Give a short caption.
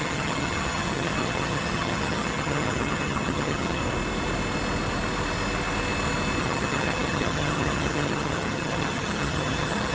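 Helicopter engine and rotor noise.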